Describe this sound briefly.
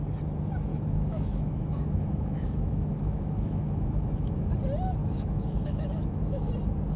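Steady low rumble and drone of a car cabin on the move.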